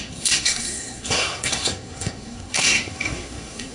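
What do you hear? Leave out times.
A utility knife cutting wood flooring planks, and the planks being handled on a bare subfloor, giving scattered sharp clicks and knocks.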